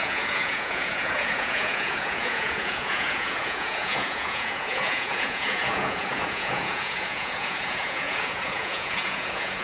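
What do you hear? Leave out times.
Pyrotechnic spark fountains firing, a steady loud hiss with crackle that swells slightly a few times.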